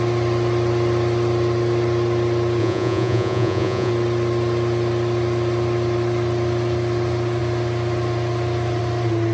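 High-compression Honda K24 inline-four race engine running at a steady, held speed on a chassis dyno, as in an early break-in run. Its tone holds level, with one small shift near the end.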